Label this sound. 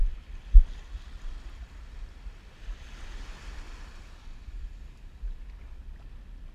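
waves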